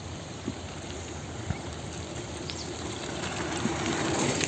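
A bicycle rolling up and past on an asphalt road: a steady hiss of tyres on the road that grows louder toward the end as it comes close.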